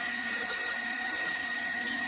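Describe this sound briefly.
Router on a pantograph running at speed with a steady high whine, its bit cutting into a square wooden blank.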